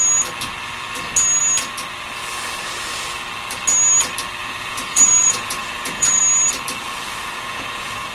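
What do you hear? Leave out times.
Six short, high-pitched beeps at irregular intervals from a lifter's high-voltage power supply, sounding at its drive frequency, over a faint steady whine. The beeps come as the thinned air in the vacuum chamber breaks down into purple glow discharge.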